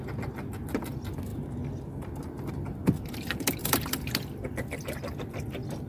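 Light clicks and taps of hands unhooking a small fish and handling the fishing rig, with a few sharper knocks around three to four seconds in and again near the end, over a steady low background rumble.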